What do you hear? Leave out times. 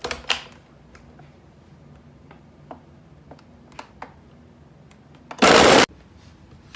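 A few clicks as the blender lid goes on.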